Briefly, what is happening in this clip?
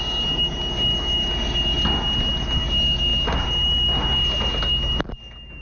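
A steady high-pitched whistle sounds continuously over the hiss of a fire hose nozzle spraying water, with a low rumble beneath.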